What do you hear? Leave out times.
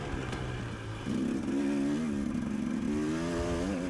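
Off-road dirt bike engine being ridden hard along a trail, its revs rising and falling constantly with throttle and gear changes, with some clatter.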